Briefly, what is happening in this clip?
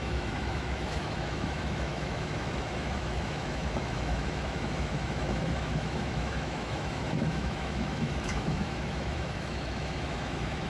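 Dewatering screw press running steadily with a constant hum as it pushes dewatered press mud and kitchen waste out of its outlet.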